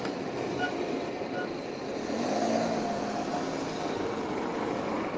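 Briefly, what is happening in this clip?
Road traffic crossing a railway level crossing: cars driving over the tracks.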